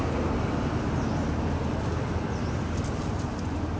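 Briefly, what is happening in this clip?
A steady low rumble.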